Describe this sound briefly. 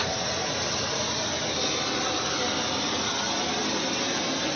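Steady hissing background noise, with a few faint clicks and taps.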